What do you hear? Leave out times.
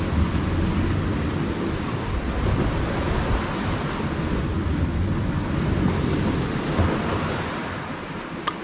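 Sea waves and wind.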